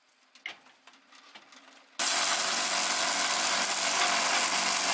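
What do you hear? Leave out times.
Scattered knocks and clatter.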